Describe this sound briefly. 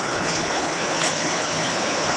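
Steady outdoor background hiss.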